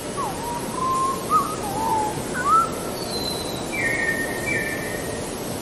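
A songbird whistling: a few slow notes that glide up and down, the second and fourth the loudest, then a thin higher note and two short buzzy phrases, over steady background noise.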